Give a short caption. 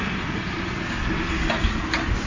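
Steel kebab skewers clicking and clinking against the metal charcoal grill as they are turned by hand, about half a dozen short sharp knocks over a low rumble.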